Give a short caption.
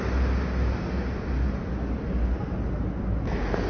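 Small sea waves washing on a sandy shore, a steady surging hiss that swells and eases.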